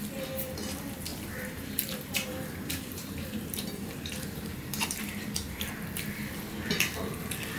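Wet eating sounds of people eating rice and curry with their fingers: scattered soft clicks, smacks and squelches of mixing and chewing, irregular throughout.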